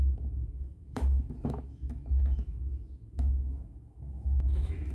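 Hands turning a shrink-wrapped cardboard box, with low handling bumps and a few sharp taps and clicks against the packaging.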